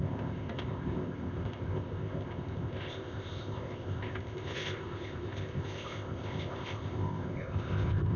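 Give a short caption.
Scania Citywide CNG city bus heard from inside while driving.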